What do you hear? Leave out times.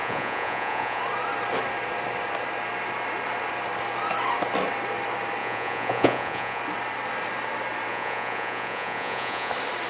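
Squeegee strokes pushing ink across a screen-printing screen on a manual press, faint under a steady hum.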